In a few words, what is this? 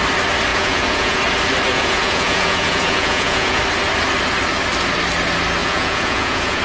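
mechanical drone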